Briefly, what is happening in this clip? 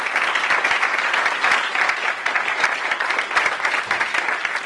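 Audience applause, many people clapping at once.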